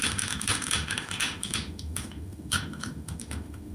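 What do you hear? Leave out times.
Ice cubes and a muddler clinking and rattling against a drinking glass as an iced latte is stirred.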